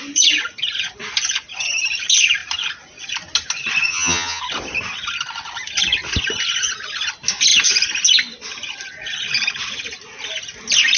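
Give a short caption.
Budgerigars at a nest with chicks calling in a continuous string of short, high-pitched chirps.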